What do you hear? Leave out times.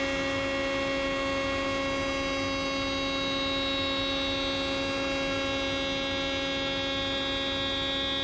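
Table-mounted router running at full speed with a steady high whine while a board is fed past the bullnose bit, a dust collector running with it. The upper part of the whine shifts a few times as the wood is pushed through the cut.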